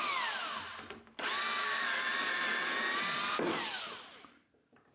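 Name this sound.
cordless drill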